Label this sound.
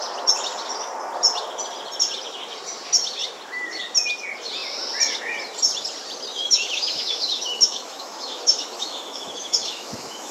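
bird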